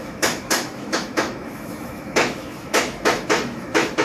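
Chalk writing on a blackboard: about a dozen short, sharp tapping strokes at an irregular pace, with a pause of about a second near the middle.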